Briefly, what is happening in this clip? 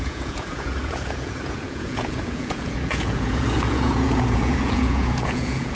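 Street ambience.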